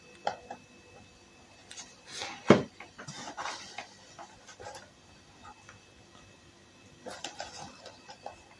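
A plastic cable tie being pulled tighter around a black plastic intercooler cowling from an Audi TT Mk1: scattered faint clicks and light handling knocks, with one louder knock about two and a half seconds in and a run of small clicks near the end.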